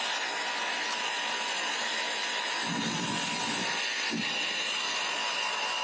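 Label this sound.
hair dryer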